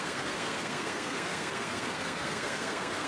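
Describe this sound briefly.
Steady rush of a river flowing over rocks.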